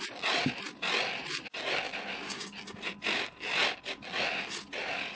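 Dry beans being swept and slid by hand across a wooden tabletop as they are picked over before cooking. They make a run of quick, irregular scraping and rattling strokes.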